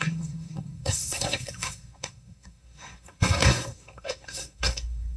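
Paper sheet rustling faintly as it is handled, in short scattered crinkles, with one sharper crinkle a little under three and a half seconds in.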